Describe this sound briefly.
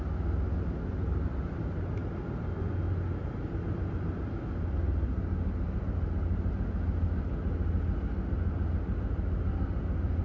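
Steady low drone of the Osprey 2000 car ferry's diesel engines running under way, heard on board.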